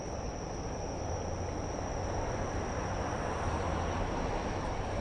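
Steady low rumble of a busy city street that swells a little toward the middle, with a constant high insect trill above it.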